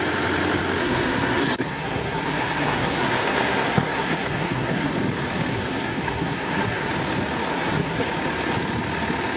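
Engine of an asphalt paving machine running steadily during road resurfacing. The sound changes abruptly about two seconds in.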